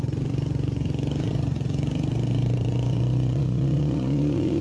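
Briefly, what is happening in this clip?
Motorcycle engine running under load on a steep, rough climb, its pitch rising and falling as the rider works the throttle.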